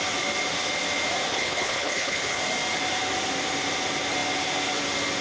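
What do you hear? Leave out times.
Commercial stainless dishwashing machine running.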